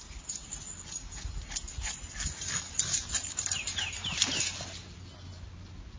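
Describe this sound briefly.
Boston Terrier puppy running up over the grass with a tennis ball in its mouth.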